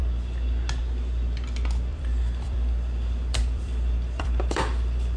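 Scattered light clicks and taps from hands working at a desk, with one sharper click near the end, over a steady low hum.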